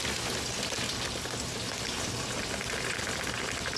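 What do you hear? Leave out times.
Bacon frying in a pot of oil: a steady sizzle with scattered crackles and pops.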